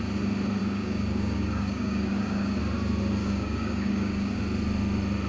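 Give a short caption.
Double-die paper plate making machine running with a steady motor hum.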